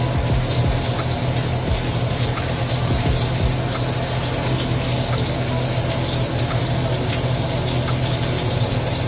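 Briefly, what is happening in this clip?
Salmon fillet sizzling in a hot frying pan: a steady hiss with scattered small pops, over a low steady hum.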